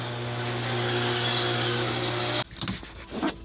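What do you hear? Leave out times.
A loud, steady machine hum with a noisy rush over it, of the kind a running engine or garage ventilation makes.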